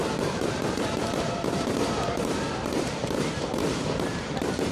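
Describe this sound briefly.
Aerial fireworks shells bursting overhead.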